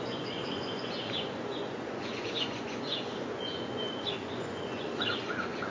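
Steady background hiss with many faint, short, high chirps scattered through it, like small birds calling.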